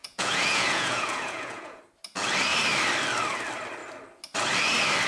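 Food processor pulsed three times, each pulse about two seconds long, its motor whine rising and then falling away, as it chops rehydrated shiitake mushrooms with gluten flour and soy sauce into a coarse mince. The third pulse is still running at the end.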